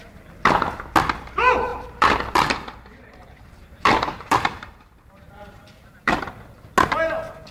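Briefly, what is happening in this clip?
Frontenis play.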